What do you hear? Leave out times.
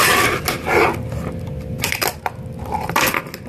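Tech Deck fingerboard and a stiff paper display card handled on a hard counter: irregular sharp clicks and taps mixed with short scrapes and rustles.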